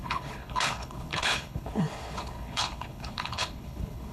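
Sharp plastic clicks and clacks, half a dozen spread over a few seconds, from an Amiga ball mouse being handled and worked open in the hands; the mouse barely tracks.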